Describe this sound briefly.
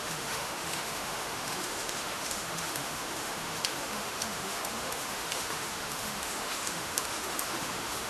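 Falling water splashing steadily, an even spatter with scattered small drip clicks.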